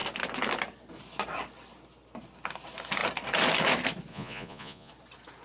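Puppies scrabbling and rummaging about: small clicks and crinkly rustling, with a louder rustle about three and a half seconds in.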